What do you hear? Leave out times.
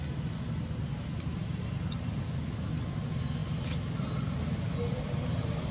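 Steady low rumble of outdoor background noise, with a few faint sharp ticks.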